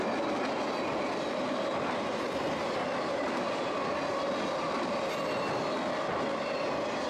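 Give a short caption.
Freight train of autorack cars rolling steadily past at close range, with a loud, even clatter of wheels on the rails. A steady high ringing tone runs through it.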